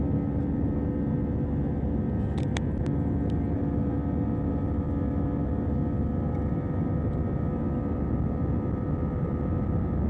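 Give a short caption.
Airbus A320 jet engines at takeoff thrust, heard inside the cabin: a loud, steady engine noise with several steady whining fan tones through the takeoff roll and into the climb after liftoff.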